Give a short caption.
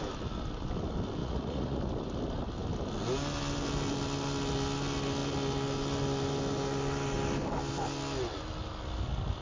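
Four-stroke glow engine of an ASP 61 on a flying RC model plane running at steady throttle.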